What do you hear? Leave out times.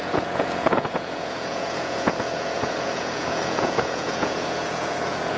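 Side-by-side UTV engine running as the machine drives over rough ground.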